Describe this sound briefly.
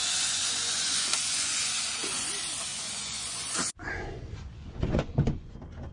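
Steady, loud hiss of steam venting from the overheated engine bay of a 2003 Ford F350 6.0 L diesel after a power steering line leak.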